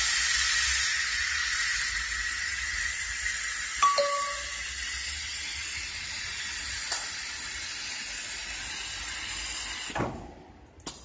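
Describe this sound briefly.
Production-line turnover machine flipping a stainless steel cabinet.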